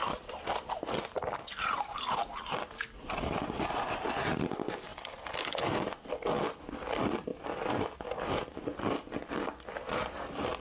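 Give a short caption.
Close-up biting and chewing of a block of frosty green ice: a dense, irregular run of crisp crunches as bites are taken and chewed.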